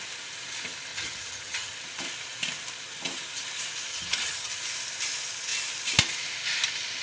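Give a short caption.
Pork belly pieces sizzling as they fry in a pan, with steady hissing and sharp clacks of tongs against the pan as the pieces are turned.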